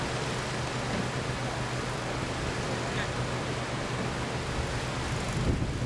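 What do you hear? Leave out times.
Steady engine drone at a rescue site, with a low hum throughout.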